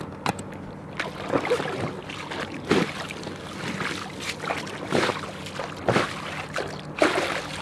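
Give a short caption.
Water splashing and dripping as hands pull clumps of drifting river weed off a floating buoy at the side of a boat, with a handful of louder splashes among the irregular sloshing, over a faint steady low hum.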